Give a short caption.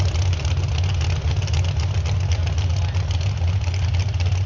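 An engine idling steadily, a low rumble with a constant crackling hiss over it.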